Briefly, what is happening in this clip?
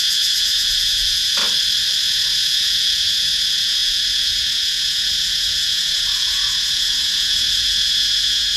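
Cicadas singing in a steady, high-pitched chorus with a fast pulsing texture, unbroken throughout.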